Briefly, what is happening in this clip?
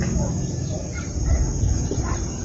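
Insects trilling in one steady high-pitched note throughout.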